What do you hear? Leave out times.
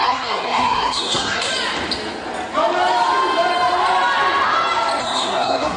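Basketball game sounds in a school gymnasium: the ball dribbling on the hardwood floor amid overlapping shouting voices of players and spectators.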